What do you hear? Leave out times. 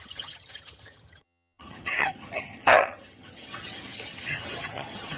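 A husky vocalising: loud short yelps.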